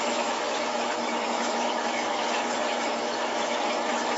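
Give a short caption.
Saltwater aquarium water circulating: a steady trickling, splashing flow, with a faint steady hum underneath.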